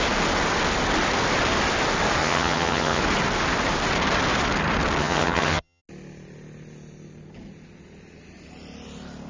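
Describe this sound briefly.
Wind buffeting the microphone.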